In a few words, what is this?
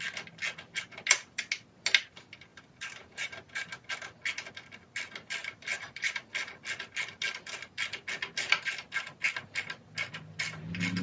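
ratcheting wrench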